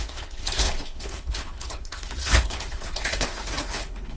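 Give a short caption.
Plastic cello wrapper of a trading card pack being torn open and crinkled in the hands.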